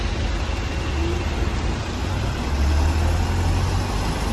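Road traffic on a city street: a steady wash of passing vehicles, with a low engine sound that grows louder about two-thirds of the way in as a vehicle passes close.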